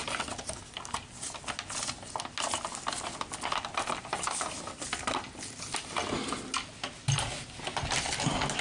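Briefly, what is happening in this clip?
Hard plastic parts of a large Gigapower Grassor transforming robot dinosaur figure clicking and knocking as they are handled and pressed together: many small, irregular clicks.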